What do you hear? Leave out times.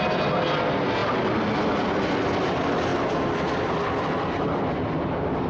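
Loud, steady jet noise from a Boeing 737-800 airliner's CFM56 turbofan engines as it passes close by on arrival, with a faint whine that falls in pitch as it goes by.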